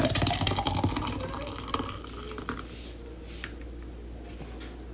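Thick watermelon smoothie poured from a blender cup into a glass, gurgling and dripping, loudest at first and tapering off after about three seconds.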